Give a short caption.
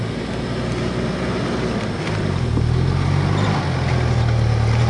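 Toyota Land Cruiser 70-series diesel engine pulling at low speed as the truck crawls over loose landslide soil, growing louder as it comes closer, its pitch rising and dipping with the throttle.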